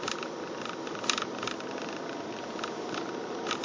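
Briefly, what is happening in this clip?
A car driving slowly, heard from inside the cabin: a steady road and engine hum with irregular rattling clicks that come in bunches.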